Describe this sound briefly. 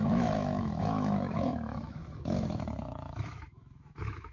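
Big cats roaring loudly in long, rough bouts.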